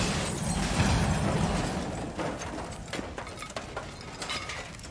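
The tail of a large explosion: a loud, deep rumble that fades over about two seconds. Scattered sharp knocks and ticks of falling debris follow as it dies away.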